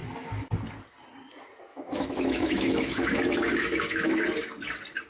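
Water splashing into a stainless steel sink as soaked popcorn kernels are rinsed in a steel bowl under the tap and the rinse water is drained off. It drops away briefly about half a second in, then comes back louder for about three seconds.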